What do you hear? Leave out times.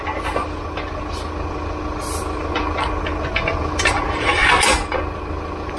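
Steel wheel-lift side rails knocking and scraping on the tarmac as they are set under a car's rear wheel: a run of irregular clanks with a couple of longer scrapes. An engine hums steadily underneath.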